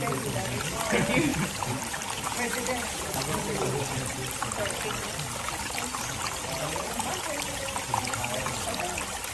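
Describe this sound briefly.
Water trickling and dripping down a rock face from a waterfall running very low.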